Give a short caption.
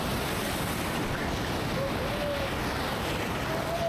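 Sea waves surging and crashing into a natural rock pool: a loud, steady rush of churning water.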